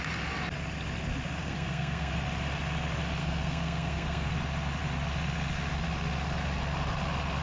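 Distant John Deere 6920S tractor's six-cylinder diesel engine running steadily under load as it pulls a plough, heard as a low, even hum. A brief sharp tick about a third of half a second in.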